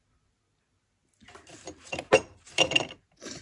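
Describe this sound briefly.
Irregular knocks, clatter and light rattles of makeup products and tools being handled and set down, in several clusters with quiet pauses between.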